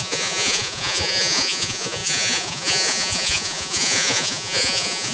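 Footsteps scuffing along a concrete path at walking pace, a soft gritty step about every 0.7 seconds, with scattered small sharp clicks.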